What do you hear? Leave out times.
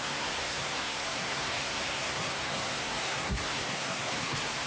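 Waterfall cascading over rock into a shallow pool: a steady, even rush of falling and splashing water. A few brief low thumps break through.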